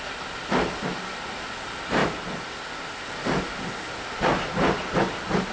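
Steam locomotive exhaust beats over a steady hiss of steam. The beats start slow and well spaced, then come much faster about four seconds in, as when a locomotive is getting under way.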